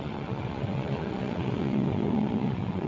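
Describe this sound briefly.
Steady engine and road noise heard from a scooter riding slowly in congested traffic.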